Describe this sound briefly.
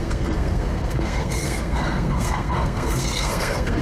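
Close-miked eating of spicy hot pot: chewing and mouth smacks, with chopsticks clicking and scraping against the bowl and the hot pot container in many short, irregular clicks.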